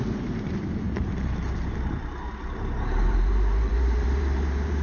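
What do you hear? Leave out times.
Cat 980G wheel loader's diesel engine running as the machine drives closer.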